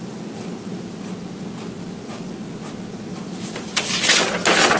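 Pen drawing short lines on paper: faint, spaced scratches at first, then a louder flurry of quick strokes about four seconds in.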